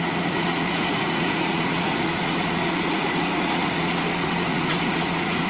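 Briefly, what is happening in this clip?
JCB backhoe loader's diesel engine running at a steady speed while it works.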